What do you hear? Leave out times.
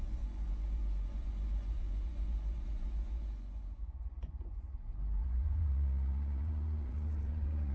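1965 Mercedes-Benz 230SL's fuel-injected 2.3-litre straight-six on a cold start: a few clicks and jingles of the key.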